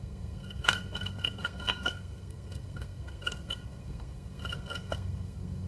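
Light, sharp clicks in three quick bursts, each with a faint ringing tone.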